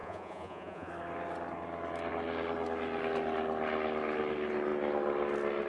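Sopwith Triplane reproduction's Clerget 9B rotary engine running as the plane flies past. It grows louder, and its pitch drops slightly as it goes by in the second half.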